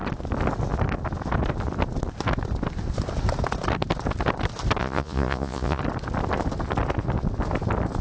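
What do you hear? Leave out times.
Hoofbeats of a racehorse galloping flat out in a steeplechase, heard close from the saddle, with other horses galloping alongside. A strong low wind rumble on the microphone runs under the hoofbeats.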